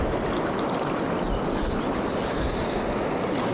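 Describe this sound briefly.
Steady rush of river water.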